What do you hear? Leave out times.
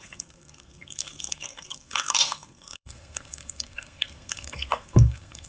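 Close-miked ASMR eating: crisp bites and crunching into a chocolate wafer and other snacks, with chewing and wet mouth clicks in between.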